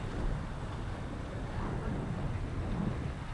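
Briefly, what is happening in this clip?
Steady low rumble of city traffic and riding noise picked up by a GoPro on a moving bicycle.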